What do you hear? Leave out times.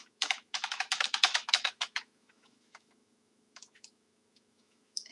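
Typing on a computer keyboard.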